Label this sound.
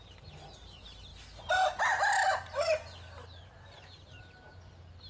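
rooster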